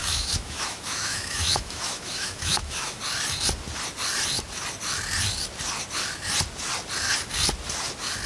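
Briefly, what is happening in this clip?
Knife blade shaving curls down a wooden stick, making a feather stick.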